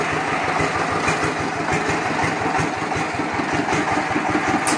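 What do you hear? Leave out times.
Horizontal single-cylinder diesel engine of a công nông running with a steady, fast chugging beat, with a few sharp clicks standing out over it.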